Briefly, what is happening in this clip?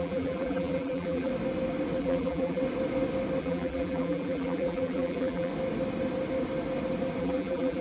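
Fiber laser engraver running as it marks a polymer rifle magazine: a steady, unchanging hum with one strong mid-pitched tone over a noisy hiss.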